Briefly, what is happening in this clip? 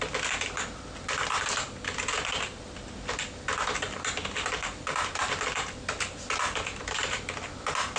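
Typing on a computer keyboard.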